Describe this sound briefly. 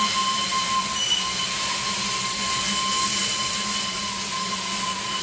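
Low rumble inside a moving car.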